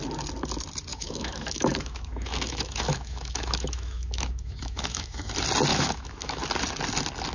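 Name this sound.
plastic bag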